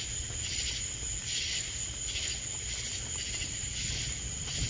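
Night insects chirping in a rhythmic chorus, pulsing about twice a second, over a low steady rumble.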